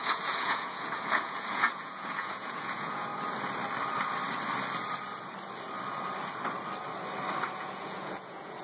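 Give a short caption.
Forestry mulching mower running steadily as its spinning drum grinds through buckthorn seedlings, with sharp cracks as woody stems are shredded.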